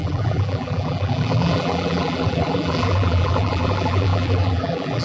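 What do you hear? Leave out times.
JCB 3DX backhoe loader's diesel engine working as the machine drives and levels soil with its front loader bucket.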